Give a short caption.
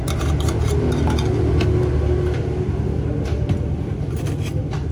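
Metal spoons clinking and scraping in stainless steel cups as drinks are stirred, with many short clinks, over a steady low machine hum.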